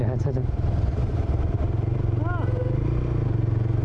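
TVS Raider 125's single-cylinder engine running steadily as the motorcycle is ridden, heard close up from the rider's position.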